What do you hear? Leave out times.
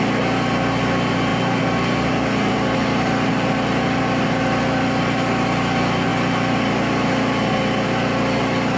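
A machine running steadily with an even, humming drone.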